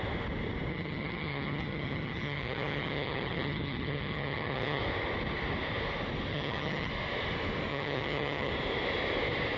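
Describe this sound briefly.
Boeing 777-300ER's GE90-115B jet engines at taxi power.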